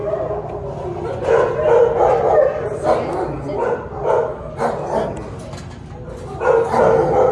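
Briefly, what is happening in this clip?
Dogs in shelter kennels barking and yipping, with indistinct voices in the background.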